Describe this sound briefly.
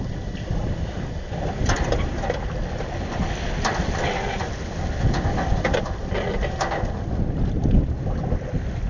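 Wind buffeting the microphone over lake water against a small open boat.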